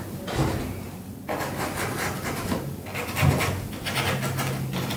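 Bristle paintbrush scrubbing paint onto a canvas in a few rubbing strokes with short pauses between.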